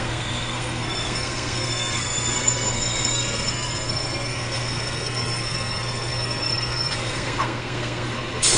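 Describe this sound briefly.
Interior running sound of a JR Kyushu 813 series 200-subseries electric train with Toshiba GTO VVVF control: a steady low hum under rail and wheel noise.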